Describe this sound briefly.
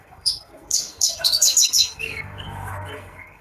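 Branjangan apung (titimplik), a small rice-field pipit, singing in its cage.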